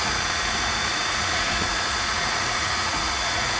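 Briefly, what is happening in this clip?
KitchenAid stand mixer motor running steadily, driving its pasta sheet roller attachment as a sheet of dough is fed through the rollers.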